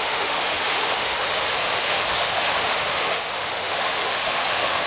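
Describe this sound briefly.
The Boise River rushing past in a steady, even flow.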